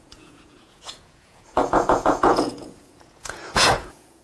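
Wooden blackwood bagpipe blowpipe being knocked to shake the reamed wood dust out of its bore: a quick run of about five sharp knocks, then two more a second later, the last the loudest.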